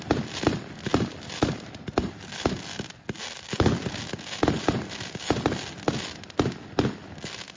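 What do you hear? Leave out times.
Aerial repeater firework cake firing shot after shot without a pause.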